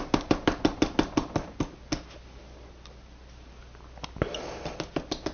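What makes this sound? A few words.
hair stacker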